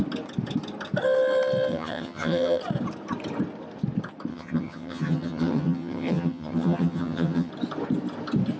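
Vintage tractor engine chugging slowly with a steady, even knock. About one and a half seconds in, a vehicle horn sounds twice: one long blast, then a short one.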